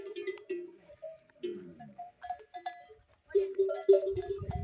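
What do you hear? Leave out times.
Metal bells hung on dromedary camels' necks clanking and ringing on and off as the herd moves, with the camels calling now and then.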